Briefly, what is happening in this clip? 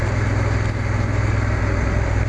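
Motorcycle engine running steadily at cruising speed, with wind and road noise rushing past.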